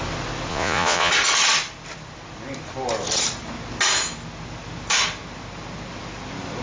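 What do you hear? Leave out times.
Lengths of bent square steel bar being handled on a steel workbench: a handful of sharp metal-on-metal clanks and knocks.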